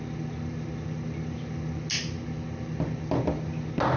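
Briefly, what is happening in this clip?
Sharp clicks and knocks from a carbon-fibre quadcopter frame being handled on a desk.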